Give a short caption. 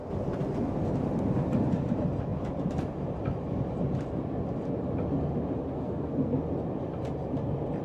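Railway passenger carriage running along the track, heard from inside: a steady rumble of wheels on rails with scattered clicks.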